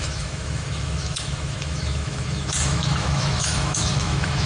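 Mouth sounds of chewing a sour fruit dipped in chili salt: a handful of short, sharp wet clicks spaced irregularly, over a steady low hum.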